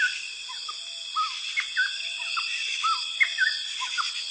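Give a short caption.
Rainforest ambience.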